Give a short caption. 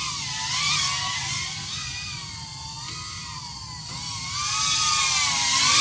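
Micro FPV drone's motors and propellers whining, the pitch rising and falling constantly with the throttle.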